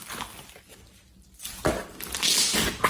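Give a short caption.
Glossy slime being squeezed, kneaded and stretched by hand.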